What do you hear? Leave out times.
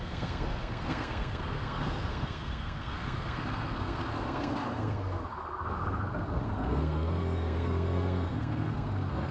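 Police trail motorcycle's engine running as it is ridden.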